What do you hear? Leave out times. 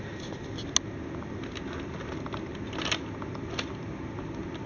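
Yellow plastic toy train on Lego wheels being pushed by hand along plastic toy track.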